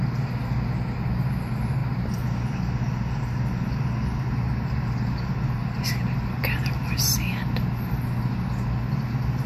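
Steady low electrical hum of aquarium equipment, with a few brief soft whispers about six to seven and a half seconds in.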